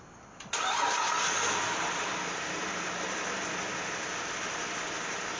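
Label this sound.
car engine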